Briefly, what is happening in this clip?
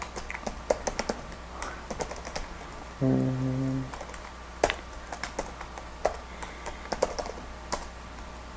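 Typing on a computer keyboard: irregular runs of key clicks as a line of code is entered, over a steady low electrical hum.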